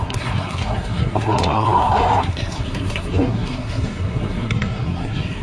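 Water splashing and dripping in a metal basin as a squid tube is rinsed and squeezed out by hand, in small irregular splashes and drips with a louder splashy patch about two seconds in.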